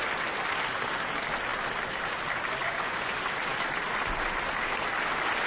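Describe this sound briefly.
Audience applauding.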